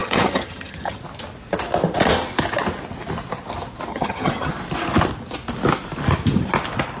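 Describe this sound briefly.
A cardboard trading-card box being opened by hand and its packs torn open, with wrappers crinkling and scattered sharp knocks.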